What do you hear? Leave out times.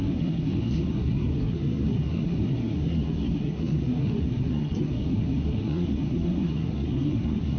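Steady low rumble of an airliner's cabin in flight: engine and airflow noise heard from inside the cabin, unchanging throughout.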